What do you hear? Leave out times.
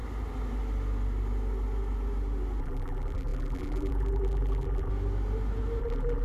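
Hyundai Robex 1300W wheeled excavator's diesel engine running steadily, with a deep rumble and a whine that drifts up and down in pitch.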